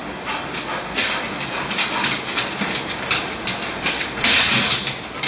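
Irregular knocks and rustling of movement across a hardwood floor: footsteps and handling noise, with a louder rush of noise about two-thirds of the way through.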